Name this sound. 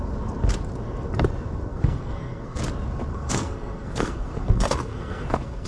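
footsteps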